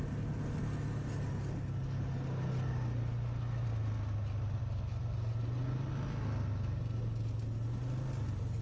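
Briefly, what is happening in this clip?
ATV engine running at low speed, a steady low drone that wavers a little in pitch with the throttle, heard from on board the machine.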